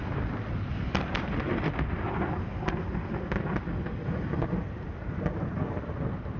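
Thunderstorm: a continuous low rumble of thunder with rain, and scattered sharp crackles.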